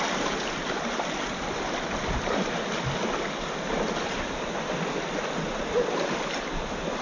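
Steady rushing of a shallow river over rocks, with a few splashes of feet wading through the water.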